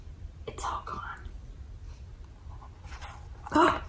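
Mostly quiet, with a soft whispered, breathy sound about a second in and a woman's voice starting briefly near the end.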